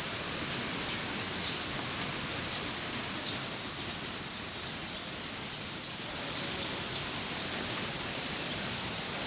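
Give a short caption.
Steady high-pitched chorus of summer cicadas, several shrilling at once.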